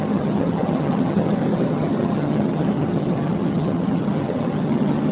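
Cabin noise inside a Cessna 208B Grand Caravan in flight: the single PT6A turboprop engine and propeller running steadily under rushing airflow, with a steady low hum.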